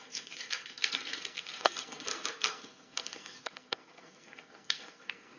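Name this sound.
paper envelope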